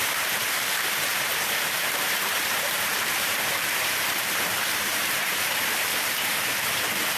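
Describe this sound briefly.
A hailstorm with hail and rain falling heavily, a dense, steady patter on the ground and surroundings.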